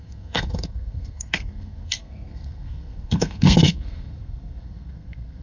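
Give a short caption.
Irregular short clicks, snaps and knocks of small parts and hand tools being handled and worked, in scattered clusters.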